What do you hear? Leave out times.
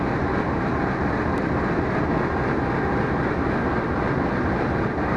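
Diesel-electric locomotive's engine idling while the locomotive stands still: a loud, even rumble with a faint steady whine.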